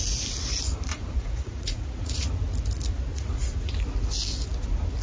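Fingernails scratching a dry, flaky scalp through coarse hair, in faint, short, crisp strokes at an irregular pace, with one sharp click about half a second in.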